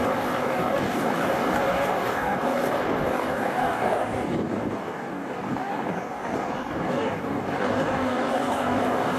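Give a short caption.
Zetor tractor's turbocharged diesel engine working hard under load, hauling a loaded trailer through mud. The turbocharger's high whistle rises and falls several times as the revs go up and down.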